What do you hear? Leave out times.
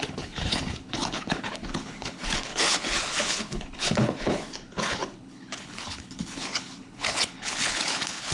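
Rustling and scraping of a cardboard box and its packaging as an LED light bar is unpacked, with many short knocks and clicks as the box and light are handled.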